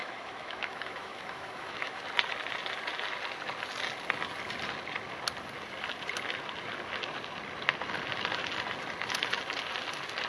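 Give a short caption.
Bicycle tyres rolling over a gravel path: a steady crunching crackle with many small, sharp clicks of grit and stones.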